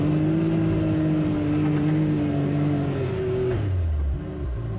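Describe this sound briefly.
Can-Am Maverick X3 Turbo RR's turbocharged three-cylinder engine running under load as the side-by-side drives. The revs rise and fall with the throttle and dip sharply.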